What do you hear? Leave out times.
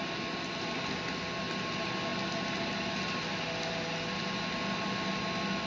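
Small electric grinding mill running steadily under load, its motor humming with several steady tones over a grainy rattle as material is fed through it.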